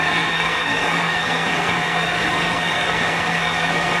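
Electric starter motor cranking the swapped small-block V8 with all its spark plugs out, to clear fuel from the flooded, hydrolocked cylinders. It makes a steady whine that holds even, with no rise and fall of compression strokes.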